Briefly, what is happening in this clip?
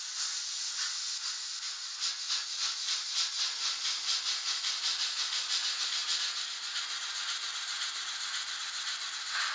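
Emergency-brake sound from the sound decoder of a PIKO N-scale BR 82 steam locomotive model, played through its small loudspeaker: a long, loud rush of hissing air.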